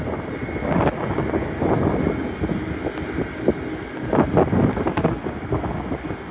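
Wind buffeting the microphone in uneven gusts, over the low, distant rumble of airliners on the runway.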